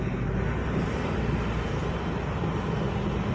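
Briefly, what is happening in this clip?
Engine and road noise of a vehicle driving slowly, heard from inside the cab: a steady low rumble with no sudden events.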